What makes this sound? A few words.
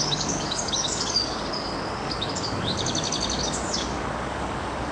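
freight train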